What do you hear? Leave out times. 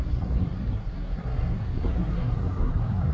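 Mazda CX-9 SUV driving over soft desert sand: a steady low rumble of engine and tyres, with some wind noise.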